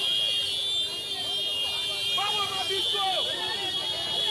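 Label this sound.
crowd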